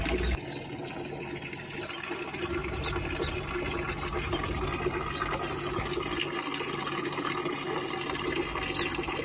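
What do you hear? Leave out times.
Water from a small fountain spout running and splashing steadily into a shallow pool.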